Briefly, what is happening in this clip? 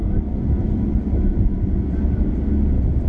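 Passenger ferry under way: its engines drone in a steady low rumble, with wind on the microphone and passengers' voices in the background.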